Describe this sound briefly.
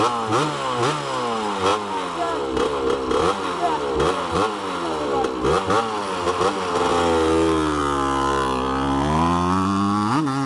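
Vintage Suzuki RM125's single-cylinder two-stroke engine revving up and down hard as the dirt bike is ridden.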